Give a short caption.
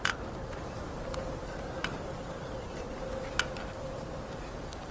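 Hands working a roll of vinyl electrical tape around twist-on wire nuts, giving a handful of sharp clicks and crackles.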